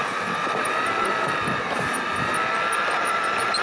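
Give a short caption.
LGB garden railway locomotive running: a steady electric motor and gear whine that wavers in pitch and grows louder as the train approaches, with high squeaks from the wheels on the track.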